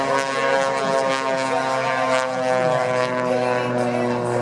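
An aerobatic biplane's 400-plus-horsepower piston engine and propeller at high power in flight: a steady drone with many overtones, its pitch wavering slightly.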